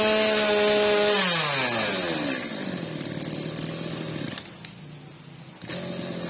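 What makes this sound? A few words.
brush cutter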